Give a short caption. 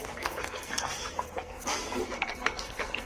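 A churning stick spun back and forth between the palms in a glass bowl of barley porridge and buttermilk, giving an irregular liquid sloshing and splashing with many small clicks.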